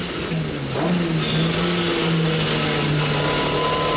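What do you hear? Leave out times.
Racing Opel's engine heard from inside the cockpit under hard acceleration. The revs are held high, with short dips at gear changes.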